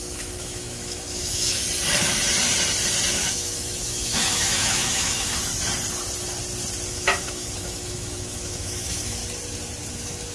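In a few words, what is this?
sizzling steak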